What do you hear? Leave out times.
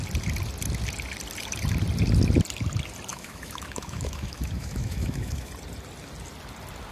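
Shallow water trickling over rock in a small stream.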